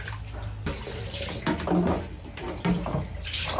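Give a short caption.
Wet laundry being swished and squeezed by hand in a plastic basin of soapy water.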